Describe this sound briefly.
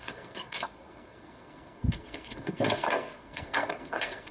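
A small metal hand tool clicking and clinking against the fuel-gauge sender terminal on a steel fuel tank.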